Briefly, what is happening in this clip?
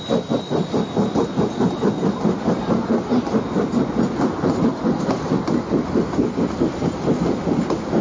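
NZR A class 4-6-2 steam locomotive A 428 working past at close range, its exhaust chuffing in a fast, even rhythm.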